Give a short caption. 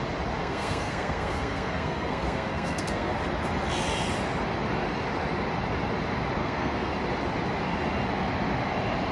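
Steady outdoor city background noise: an even rumble and hiss that runs on without a break.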